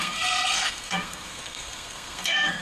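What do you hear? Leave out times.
Bacon sizzling in a cast-iron skillet on a small wood stove.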